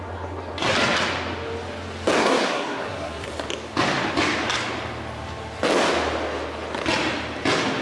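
Fireworks shells bursting in the sky: about eight sharp bangs a second or two apart, each trailing off in a long echo, coming faster near the end.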